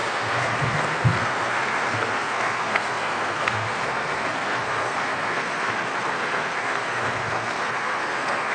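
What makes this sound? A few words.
applause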